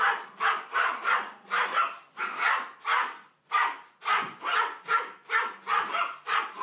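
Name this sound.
dog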